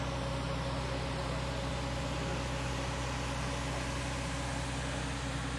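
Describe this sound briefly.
Steady drone of a vehicle ferry's engine running, a low hum with a few steady tones over a noisy wash.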